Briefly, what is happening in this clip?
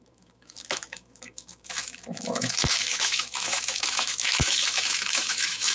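Plastic packaging crinkling and tearing as a box of BCW toploader card holders is opened.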